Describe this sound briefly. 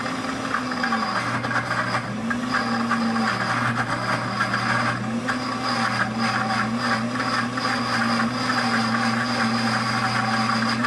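Pampered Chef Deluxe Cooking Blender's motor running on its grind setting, its blades churning honey-roasted peanuts into peanut butter.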